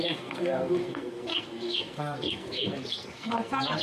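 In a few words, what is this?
bird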